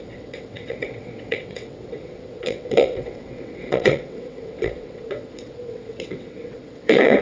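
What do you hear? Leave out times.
Scattered light clicks and taps of bolts, nuts and a tool against a skateboard deck and truck while the truck is being mounted.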